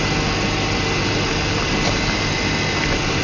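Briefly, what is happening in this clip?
Steady low electrical hum with constant tape hiss, broken only by a couple of faint clicks.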